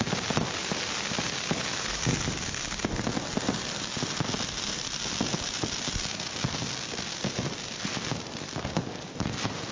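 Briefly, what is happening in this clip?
Fireworks going off.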